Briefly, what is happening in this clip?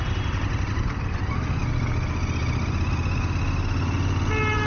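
Royal Enfield Continental GT 650's 648 cc parallel-twin engine running at low speed in slow traffic, a steady low rumble.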